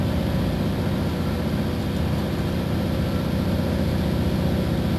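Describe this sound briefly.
Iveco Crossway bus's engine running steadily with a low drone, heard from aboard the bus.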